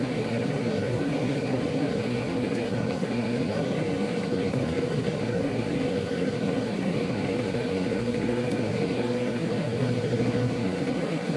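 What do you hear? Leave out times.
Coal truck's diesel engine idling steadily.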